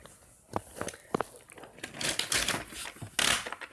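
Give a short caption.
Plastic toy track set being handled, with scattered clicks and knocks.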